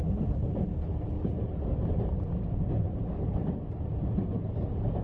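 Steady low rumble of a vehicle in motion: running noise that keeps an even level throughout, with a faint steady hum over it in the first second or so.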